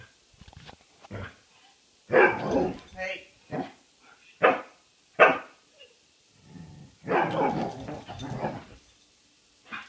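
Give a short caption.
Brittany spaniel barking in play.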